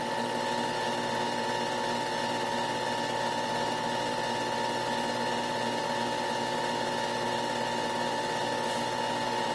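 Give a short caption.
Film projector running: a steady mechanical whir with a constant whining tone that never changes.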